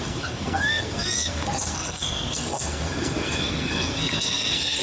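Baby macaque crying: a few short, high, arching squeals, then a longer, steadier squeal near the end. These are the distress cries of a hungry infant calling for its mother.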